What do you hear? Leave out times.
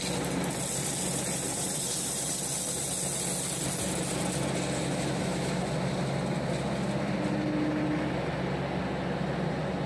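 Kobelco SK140HD excavator's diesel engine running steadily under load, with several hissing, rattling rushes of crushed stone pouring from the bucket into a steel dump-truck body.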